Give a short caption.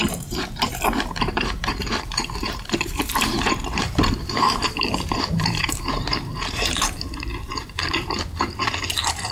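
Close-miked chewing and biting. The eater crunches pieces of bell pepper and chews tomahawk steak, with many short crisp crunches in quick succession.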